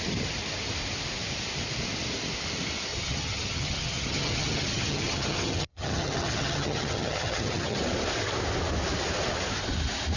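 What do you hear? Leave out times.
Steady roar of a tall waterfall, a dense rushing noise with low rumbling swells.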